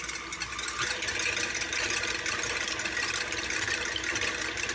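KitchenAid Ultra Power tilt-head stand mixer running steadily, beating eggs in its stainless steel bowl.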